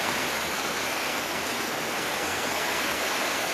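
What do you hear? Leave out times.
Steady rain falling on palm foliage and a wet, puddled concrete yard, an even hiss that holds at one level.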